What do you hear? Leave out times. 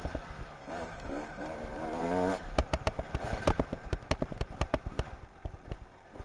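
Kawasaki dirt bike engine being ridden hard, its revs rising and falling again and again, with sharp knocks and rattles scattered throughout from the bike jolting over a rough dirt trail.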